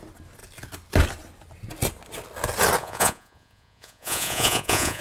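Handling noise from unpacking a cardboard box of comic books: a sharp knock about a second in, a cluster of taps and clicks a second later, and about a second of rustling near the end.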